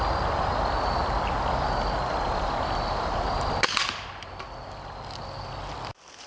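Stoeger S4000-E .22 break-barrel pellet rifle, fitted with a built-in noise suppressor, firing a single shot about four seconds in: one sharp crack over a steady background rush.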